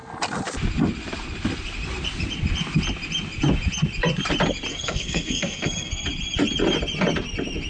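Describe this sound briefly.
Heavy metal knocks and clunks as a 16 kg BJ 5000 EX automatic handline fishing machine is handled and fitted onto an aluminium pole mount.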